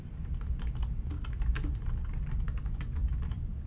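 Typing on a computer keyboard: a quick, uneven run of key clicks that stops about three and a half seconds in.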